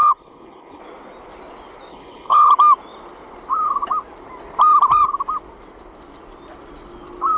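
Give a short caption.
Zebra dove (perkutut) cooing over and over.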